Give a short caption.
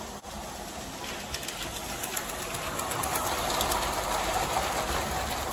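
LEGO #7740 12-volt train running on plastic track: a rattling motor whir with small clicks from the wheels.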